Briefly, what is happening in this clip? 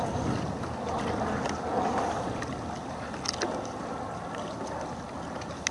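Water slapping and lapping against a kayak hull, with wind on the microphone.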